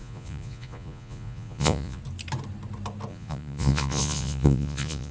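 Screwdriver tightening the hot-side terminal screws of a duplex outlet, with the outlet and its wires handled: scattered small metal-and-plastic clicks and scrapes, two sharper clicks, over a low steady hum.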